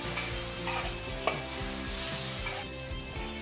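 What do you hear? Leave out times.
Sliced pork belly and dried chillies stir-frying in a hot wok: a steady sizzle with the metal spatula scraping and knocking against the wok now and then.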